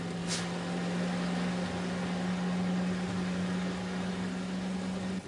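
Truck-mounted crane's engine running at a steady, unchanging pitch while it powers the hoist, cutting off shortly before the end.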